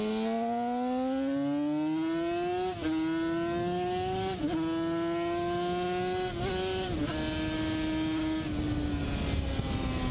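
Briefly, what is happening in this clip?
Modenas KR3 two-stroke V3 racing motorcycle engine heard on board at speed.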